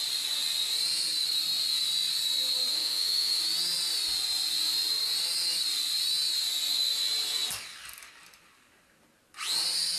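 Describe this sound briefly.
Syma X5C toy quadcopter's four small motors and propellers whining steadily, the pitch wavering as the throttle shifts.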